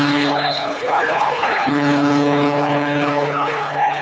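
A horn sounds two long blasts at the same low pitch, each about a second and a half, over voices shouting and cheering after a touchdown.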